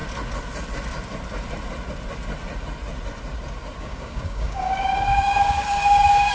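A distant heritage train's locomotive sounds one long whistle about four and a half seconds in: a single steady high note that slides up slightly as it starts, then thins and fades after a couple of seconds. Wind rumble on the microphone lies underneath.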